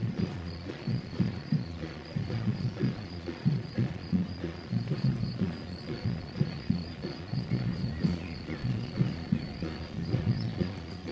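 Footsteps of many runners on an asphalt path, a continuous irregular patter of overlapping footfalls. A steady, evenly pulsing high chirp runs underneath throughout.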